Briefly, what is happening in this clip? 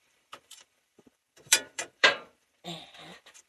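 Metal spatula scraping and clinking against a frying pan while serving sauce onto a plate: a run of light clicks and scrapes that grows busier.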